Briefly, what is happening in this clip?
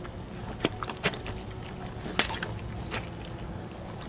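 Water sloshing, splashing and dripping from soaked wedge-heeled knee boots as they move in a tub of water and step out onto wet paving, with scattered squelching, splashing steps in the puddle.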